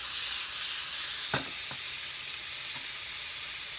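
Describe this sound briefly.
Thinly sliced beef sizzling steadily as it fries with garlic in oil in a nonstick frying pan. It is being stirred.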